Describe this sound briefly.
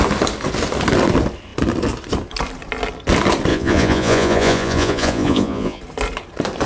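Foil-lined potato chip bag crinkling as a hand rummages inside and pulls out wavy chips, with a few short pauses.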